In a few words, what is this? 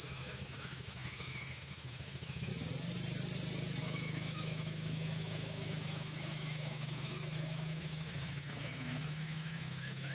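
engine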